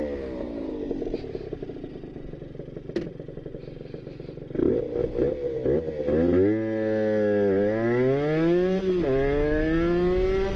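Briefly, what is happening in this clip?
Honda NSR80's 80cc two-stroke single-cylinder engine.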